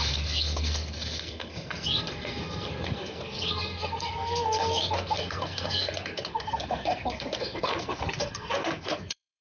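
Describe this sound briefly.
A flock of hens and roosters clucking, with many short sharp clicks scattered through.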